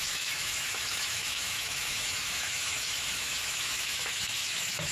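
Steaks, one a T-bone, searing in butter on a ridged grill pan: a steady sizzle, with a few sharp ticks near the end.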